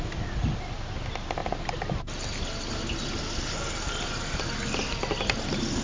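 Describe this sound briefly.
Outdoor lakeside ambience.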